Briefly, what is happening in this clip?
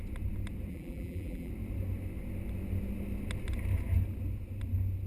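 Subaru Impreza's flat-four boxer engine heard from inside the cabin, driven hard: its pitch climbs again and again and drops back at each gear change.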